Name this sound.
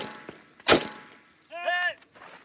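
rifle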